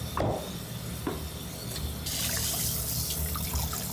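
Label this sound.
water tap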